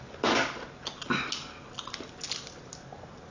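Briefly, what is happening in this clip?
Boiled crawfish shells cracking and crunching as they are peeled apart by hand, a few sharp cracks with small clicks between.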